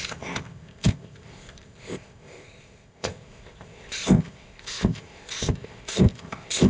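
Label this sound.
ratchet wrench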